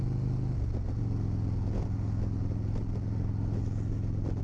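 Harley-Davidson Road Glide's V-twin engine running steadily at highway cruising speed, heard from the rider's seat with a rush of wind; the engine note shifts slightly about a second in.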